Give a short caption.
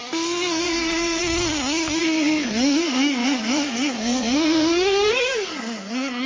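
Traxxas Nitro Slash RC truck's small nitro engine running, its high-pitched note rising and falling again and again as the throttle is worked.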